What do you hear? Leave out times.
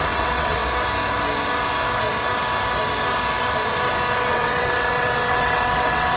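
LeBlond Regal engine lathe running under power: the spindle and headstock gearing turn with a steady whine of several even tones.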